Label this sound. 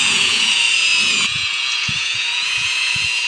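R/C track loader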